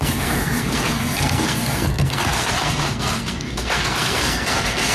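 Low steady room hum with faint soft handling noises and a few small clicks as a soft-bun barbecue sandwich is squeezed and bitten into.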